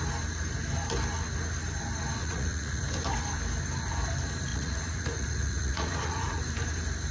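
Metal spoon stirring sugar syrup in a saucepan to dissolve the sugar, with a few sharp clicks as the spoon knocks the pan, over a steady low hum.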